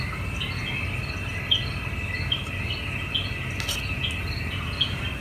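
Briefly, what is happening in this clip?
Nature ambience.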